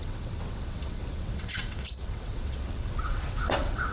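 Compressed air escaping from a pipe fitting as it is loosened with a wrench: a few short, sharp hisses and squeals, some sliding in pitch, about halfway through. The air pressure is being bled out of the plumbing.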